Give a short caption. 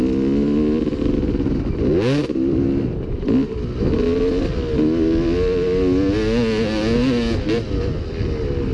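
2002 Honda CR250R single-cylinder two-stroke motocross engine, ridden hard around a dirt track. The revs climb and fall over and over through the gears.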